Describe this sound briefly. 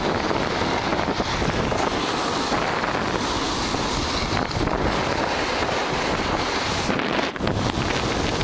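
Loud, steady wind rushing over the microphone of a camera carried by a snowboarder riding downhill, mixed with the hiss and scrape of the snowboard on the snow, with two brief lulls.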